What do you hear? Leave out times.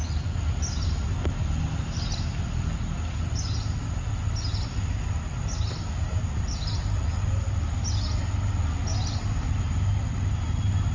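Outdoor ambience.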